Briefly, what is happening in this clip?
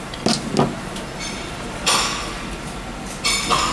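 Plastic spring clamps being clipped onto the edges of a smartphone to press the newly fitted display, with sharp plastic clacks.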